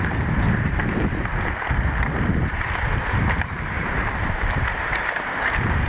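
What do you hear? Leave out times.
Wind rushing over a body-worn camera's microphone while skating on a hockey rink, mixed with the hiss of skate blades on the ice.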